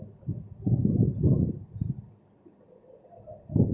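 Marker writing on a whiteboard: a run of short scratchy strokes and knocks against the board in the first half, a lull, then one more brief knock near the end.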